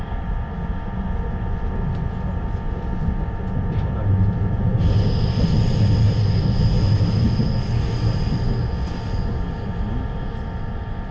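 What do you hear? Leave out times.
Cabin noise of a 651 series limited express electric train running.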